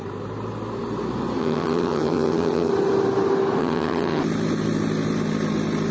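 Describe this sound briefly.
JCB 3DX backhoe loader's diesel engine revving up and down again and again as the machine works.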